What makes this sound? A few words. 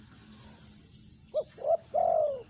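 dove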